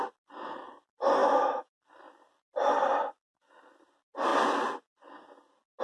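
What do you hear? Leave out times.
A man breathing out hard through a hand cupped over his mouth, blowing up into goggles to fog them.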